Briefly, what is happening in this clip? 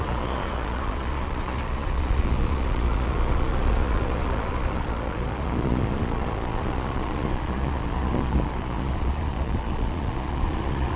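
Steady road traffic noise at an intersection, with cars idling at a red light and no revving.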